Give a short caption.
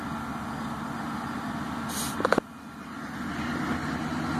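Diesel-electric locomotives, led by an EMD GP38-2, running with a steady deep engine drone as they roll past. The drone gives way to a broader rumble in the later part.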